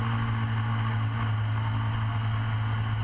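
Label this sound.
kart engine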